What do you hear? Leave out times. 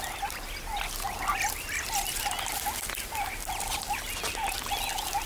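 West African giraffe browsing a thorny tree, with scattered crackles and snaps of twigs and leaves as it strips them.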